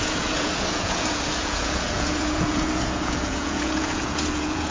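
Wind rushing over the microphone and tyre noise on asphalt while a bicycle is ridden, with a low rumble and a steady hum.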